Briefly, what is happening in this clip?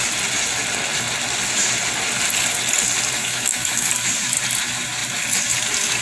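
Sprite poured from a glass bottle into a rice cooker's inner pot over shrimp: a steady pouring gush, the soda fizzing and foaming as it fills the pot.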